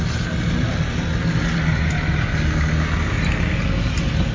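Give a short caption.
Steady low engine hum with a constant pitch.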